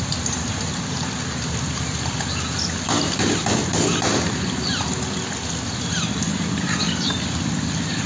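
Royal Enfield Bullet motorcycle with a low, steady rumble, broken about two and a half seconds in by five sharp, loud bangs in quick succession as the rider works the bike.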